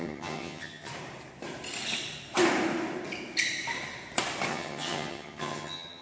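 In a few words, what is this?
badminton racket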